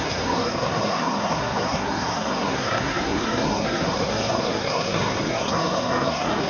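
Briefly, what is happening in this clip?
Handheld Bernzomatic gas torch burning with a steady hiss as its flame is played over faded plastic.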